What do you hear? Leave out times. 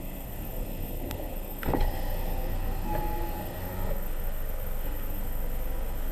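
Steady low rumble of a car idling and creeping forward, heard from inside the cabin.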